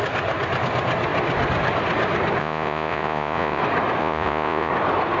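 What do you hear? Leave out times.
Passenger coaches of an express train passing close by at speed: a steady rush of steel wheels rolling on the rails.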